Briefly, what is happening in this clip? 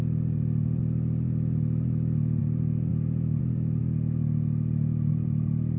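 2023 Yamaha XSR900's three-cylinder engine idling steadily through a Spark aftermarket exhaust, freshly started.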